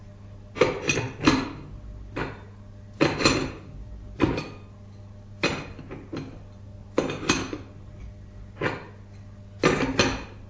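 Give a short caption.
Metal clinks of a spanner winding the return stroke setter on an Avdel 73200 installation tool, drawing the head piston forward.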